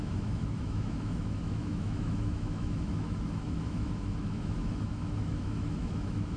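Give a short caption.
Steady low rumble and hum heard inside the cabin of a Boeing 767-300 on the ground with its jet engines idling, a few faint steady tones over it.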